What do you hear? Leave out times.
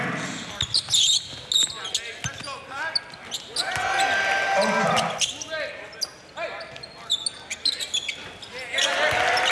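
A basketball being dribbled on a hardwood court during live game play, with players' and spectators' voices in the gym.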